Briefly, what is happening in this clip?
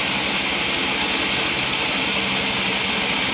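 Vertical band sawmill's blade cutting lengthwise through a meranti log: a loud, steady, high hiss over the machine's running.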